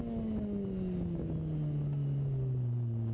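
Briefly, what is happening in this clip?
Lotus Exige engine heard from the open cockpit on a track lap, revving up and easing off through the corners.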